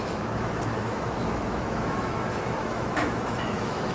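Steady background rumble and hiss, about as loud as the speech around it, with a faint short sound about three seconds in.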